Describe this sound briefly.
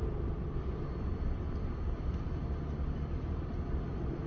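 Vehicle engine and tyre noise heard from inside the cab while driving slowly on a dirt track: a steady low hum that rises and falls a little with the engine speed.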